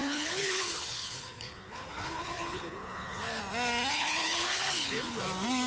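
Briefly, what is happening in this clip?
The Traxxas Revo 3.3's small two-stroke nitro engine revs hard and drops back again and again under throttle, its high pitch repeatedly rising and falling.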